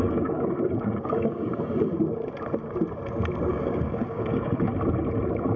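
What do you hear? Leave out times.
Underwater ambience: a dense, rumbling, gurgling wash of water noise that starts abruptly, with a few sharp clicks.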